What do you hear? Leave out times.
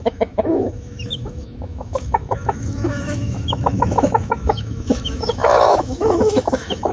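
Hens clucking in a run of short pulses.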